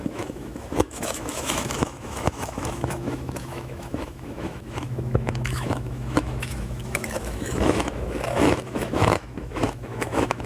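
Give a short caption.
Crunching bites of hard, powdery frozen ice, mixed with a metal spoon scraping and digging through the ice in the bowl. The crunches come as many quick crackling clicks throughout.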